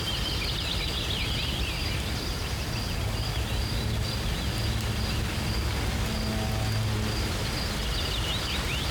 Visiting the abandoned exSoviet base of Vogelsang in 2020. My first trip outside Berlin during the Covid-19 pandemic. The train journey was better than expected. It was not so crowded and everyone wore a mask. Otherwise as normal. Sadly returning traffic in the city has brought back the pollution, so it was good to be in the forest and breath clean air again. Good weather too, pleasantly warm and a fresh breeze that constantly fluttered the leaves. Others were here too, flying drones that sound like overgrown mosquitos or just wandering.
There seemed to be a greater variety of wildlife than usual. Maybe they hav been less disturbed during the corona lockdown. For the first time I saw wild boar, a large tusked male with a much smaller female. These are big animals, but they moved away quickly after seeing us. A black woodpecker - the largest of the family - was another first. It's drumming on a dead tree was the loudest sound in the forest.